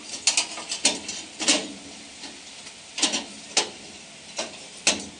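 Pruning shears snipping tomato twine and stems: about six sharp clicks, irregularly spaced.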